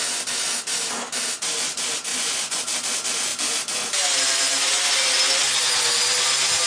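MIG welder crackling in short stitch welds, stopping and restarting about twice a second, as thin 14-gauge square steel tube is welded dot by dot to avoid burning through. About four seconds in it gives way to an angle grinder steadily grinding the weld smooth.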